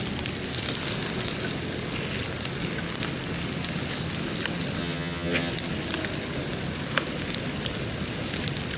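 Open wood fire crackling under a carp roasting on bamboo skewers: a steady hiss with many small, irregular pops.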